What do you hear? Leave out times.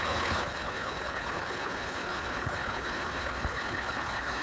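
Scania R560 truck's V8 diesel engine idling steadily.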